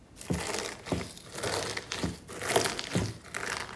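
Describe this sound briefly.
Hands kneading and folding glossy white slime mixed with glitter, sequins and small beads, a continuous crackling and squishing.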